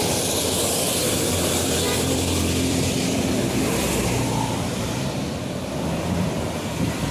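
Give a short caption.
Tour buses driving past close by: diesel engine running with tyre and road noise.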